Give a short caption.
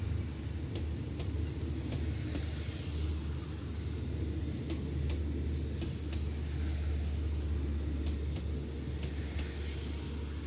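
Passenger train pulling out, its coaches rolling past close by.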